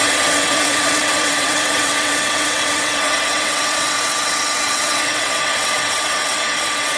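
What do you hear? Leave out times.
Handheld craft heat tool running steadily, its fan giving a constant whir with a steady hum, as it dries shimmer spray on shrink plastic.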